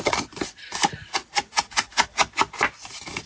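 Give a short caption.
An ink blending tool dabbed rapidly against the edges of a paper card to ink them.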